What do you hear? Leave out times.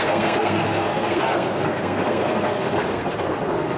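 Birds calling.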